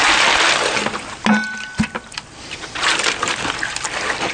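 Water poured from a plastic bucket into a tub of cement mix for about a second, then a sharp knock, followed by hands working the wet concrete mix in the plastic tub. The mix is being made wetter, close to too wet.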